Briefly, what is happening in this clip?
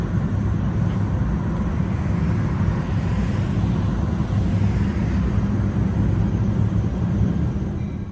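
A train passing close by: a steady rumble of wheels and running gear on the rails.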